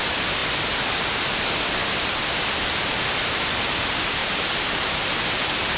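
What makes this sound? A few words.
static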